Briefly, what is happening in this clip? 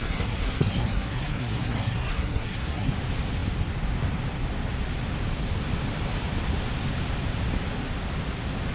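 Pacific Ocean surf breaking against rocks: a steady, unbroken rush of waves and spray with a deep rumble underneath.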